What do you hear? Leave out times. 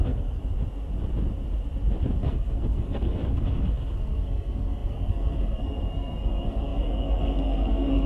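Norfolk Southern diesel locomotives approaching at the head of a freight train, heard through a trackside webcam microphone: a heavy engine rumble that grows louder as they near.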